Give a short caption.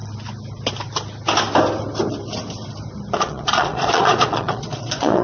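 Steel rod cooking grates of a Nexgrill gas grill being set back in place over lava rocks: metal clinking and rattling on metal in four short bursts.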